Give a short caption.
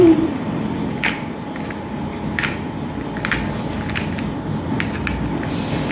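Plastic Dino-cube-type twisty puzzle being scrambled by hand.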